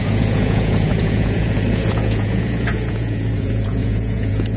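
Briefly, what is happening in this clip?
New Holland Kobelco E50.2 mini excavator's diesel engine running steadily under load while its bucket digs wet silt and mud out of a drainage ditch.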